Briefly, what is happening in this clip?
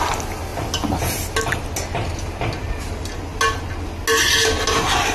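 Long perforated metal spoon stirring and lifting rice in a metal pot, scraping with a few sharp clinks against the pot.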